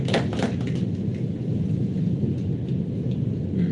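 Handling noise close to a microphone: a few sharp knocks in the first second, then a steady low rustling that stops near the end.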